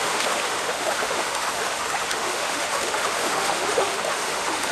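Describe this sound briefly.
The Spree river's water rushing in a steady, even flow.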